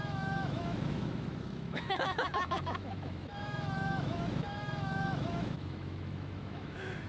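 Steady road traffic on a busy multi-lane city road, cars, a van and a motorcycle going past, with a laugh and a few short held tones about half a second each.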